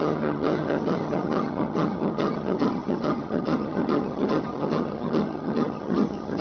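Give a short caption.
LMS Black 5 two-cylinder 4-6-0 steam locomotive pulling away from a stand.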